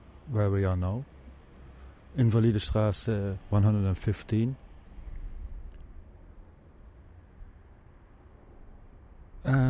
program: sound constructions
chat with kim cascone during the sound constructions / das kleine field recordings festival performances:
Trying to connect
[2]uno has launched into your reality [2]uno: radio aporee
[2]uno: START
[1]kim1: ok
[2]uno: dfdfdf
[2]uno: START!
[1]kim1: greetings from a sunny coastal town
[1]kim1: south of san francisco
[2]uno: applaus over...
[1]kim1: I'm going to be performing a piece that was done in
[1]kim1: collaboration with Leif.e.Boman
[1]kim1: who in 1998 was invited to Sarajevo
[1]kim1: to make a piece dealing with the war there
[1]kim1: he went to a small suburb
[1]kim1: and collected blocks found in the rubble of a bombed residential home
[1]kim1: he then took those blocks and built a wall
[1]kim1: surround a soldiers HQ
[1]kim1: surrounding
[1]kim1: which was part of an art exhibition
[1]kim1: he then took samples from the materials used in the blocks
[1]kim1: and performed a emission spectroscopy analysis
[1]kim1: and turned the frequencies into sound files
Berlin, Deutschland